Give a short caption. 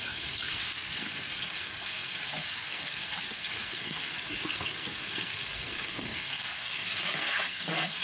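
Sliced onions and green chillies sizzling in hot oil in a large metal pot.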